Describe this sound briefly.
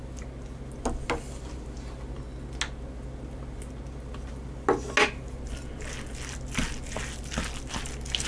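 Utensils knocking and scraping against a pot and bowl as a brothy stew is stirred and dished up, with some liquid sounds.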